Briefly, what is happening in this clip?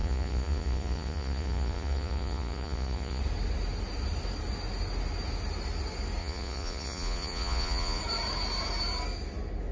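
Freight wagons rolling past with a steady low rumble and a thin, high-pitched squeal from the wheels.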